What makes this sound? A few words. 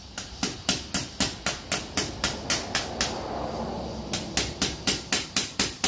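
hand tool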